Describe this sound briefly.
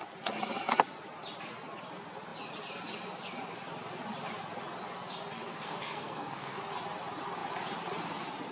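Small birds chirping.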